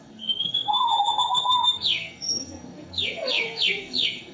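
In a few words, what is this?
zebra dove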